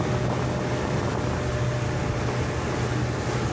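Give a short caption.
Motorboat under way: the engine runs at a steady hum while water rushes past the hull, with wind buffeting the microphone.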